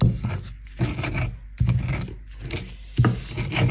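Pestle grinding boiled green chillies and tomato against a stone mortar (cobek) while making sambal: about five rasping, rubbing strokes, a little over one a second.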